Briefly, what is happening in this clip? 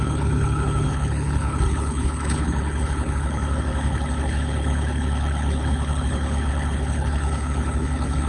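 Kubota DC70 Plus combine harvester's diesel engine running steadily at idle, an even low hum with no change in speed.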